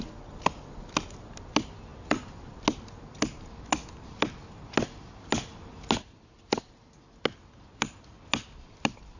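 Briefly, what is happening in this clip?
Marttiini Wilderness Axe, a small hatchet with a carbon-steel head and ash handle, chopping a dead branch in short strokes: a run of sharp knocks.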